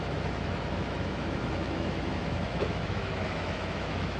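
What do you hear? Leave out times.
Crane truck's engine running steadily, driving the hydraulics of its truck-mounted loader crane as the crane lifts and swings a load.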